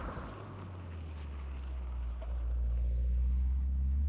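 Turbocharged Mini Cooper S convertible driving away on a gravel road, its engine and tyre noise fading. From about a second in, a steady low rumble builds up and holds.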